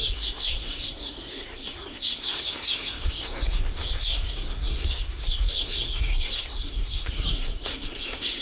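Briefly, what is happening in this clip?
A flock of sparrows chirping and chattering continuously, many quick overlapping chirps.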